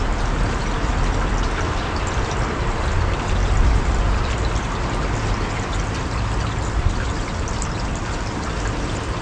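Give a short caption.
Steady rushing, trickling water.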